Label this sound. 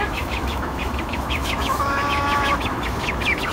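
duckling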